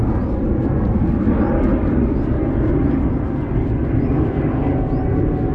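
A steady low rumble that swells a little in the middle, with a faint steady hum and a few faint, high, short chirps now and then.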